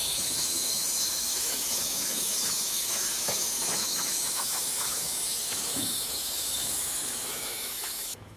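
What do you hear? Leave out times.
Water spraying from a hose nozzle in a steady hiss, rinsing an outdoor HVAC coil.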